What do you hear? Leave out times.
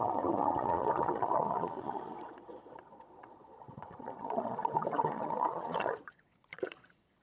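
Scuba exhaust bubbles rushing past underwater in two long bursts, a diver breathing out through a regulator.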